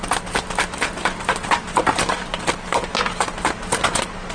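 A deck of oracle cards being shuffled by hand, a steady run of crisp card flicks and slaps at about four a second.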